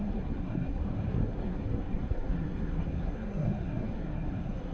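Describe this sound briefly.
Akechi 100 diesel railcar with its Niigata DMF13HZ engine, heard from inside, running and slowing down with a steady low engine hum and wheel rumble.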